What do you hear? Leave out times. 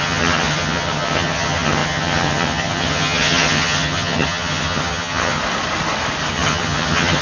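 Steady rattling and clattering of a long line of metal shopping carts being pushed across asphalt.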